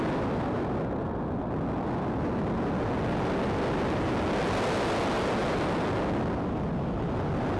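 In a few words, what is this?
wind noise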